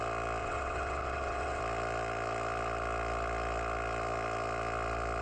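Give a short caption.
Heyner Big Air 40L Pro 12-volt tyre compressor running steadily under load while inflating a flat van tyre, its motor and piston giving a continuous mechanical hum.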